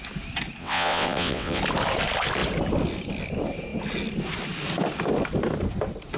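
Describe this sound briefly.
Water sloshing and splashing against a fishing kayak's hull as a landing net is worked over the side, with scattered sharp knocks and clatter of gear on the plastic boat.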